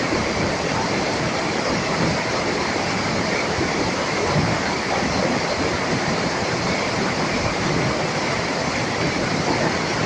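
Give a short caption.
Shallow mountain creek rushing steadily over and around boulders, a constant hiss of white water.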